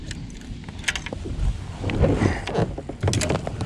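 Handling noise on a kayak-mounted camera: clicks, knocks and rubbing as gear moves against the camera and kayak, sparse at first and much busier from about one and a half seconds in.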